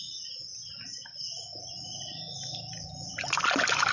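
A hand splashing and churning the shallow water of a rocky stream near the end, grabbing for a shrimp under a rock. Insects chirr steadily behind it.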